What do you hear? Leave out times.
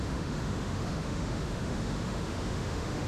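Loud, steady rushing of the Seti River's whitewater churning through a narrow rock gorge.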